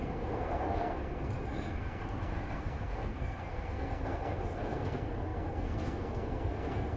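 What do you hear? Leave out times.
Hankyu 7000 series electric train running at steady speed, heard from inside the passenger car. The wheels rumble on the rails without letting up, with a few faint clicks here and there.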